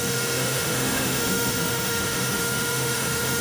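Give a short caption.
Helicopter engine and rotor noise heard from aboard the aircraft: a steady whine over a constant rushing hum.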